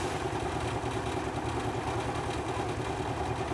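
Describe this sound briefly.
Engine of a portable concrete drum mixer running steadily while the drum turns, with a few brief rattles as material is tipped into the drum.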